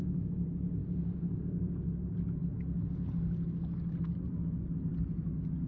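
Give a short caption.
A boat's engine running steadily, a low even hum with a fixed pitch that holds throughout.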